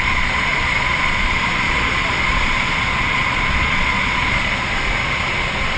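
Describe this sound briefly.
Steady loud drone of a jump plane's engines and propellers in flight, heard inside the cabin with wind rushing through the open door, a steady whine running through it.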